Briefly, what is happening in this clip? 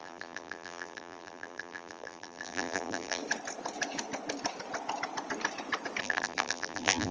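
An unsteamed 5-inch gauge miniature steam locomotive being pushed along a garden railway, heard from on board: a steady mechanical running clatter of wheels and motion on the rails, with fast repeated clicking and a steady whine.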